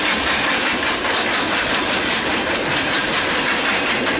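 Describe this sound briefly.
Freight train of tank cars and covered hopper cars rolling steadily past, with the continuous rumble and clatter of steel wheels on the rails.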